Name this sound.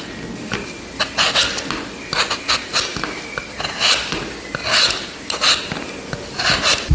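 vegetable peeler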